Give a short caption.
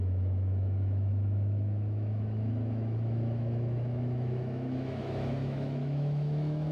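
Audi A4 quattro's 1.8-litre turbocharged four-cylinder engine making a pull on a chassis dynamometer.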